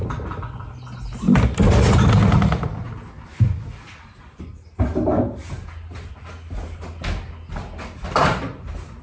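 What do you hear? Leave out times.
Clunks and knocks of heavy metal being handled at a shop crane that holds a Bridgeport mill's ram and turret casting.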